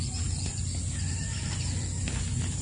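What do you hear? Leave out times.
Rural field ambience at dusk: a steady high-pitched insect drone goes on without a break over a low rumble, with a few faint ticks.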